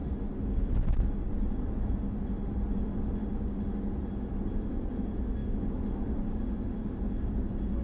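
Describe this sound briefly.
Steady road and engine noise inside a car cruising on a highway, with a constant low hum.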